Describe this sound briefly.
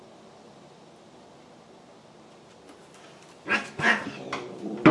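Two long-haired cats scuffling on a tile floor.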